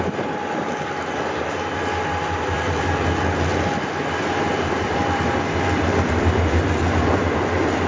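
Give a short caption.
Diesel freight train running.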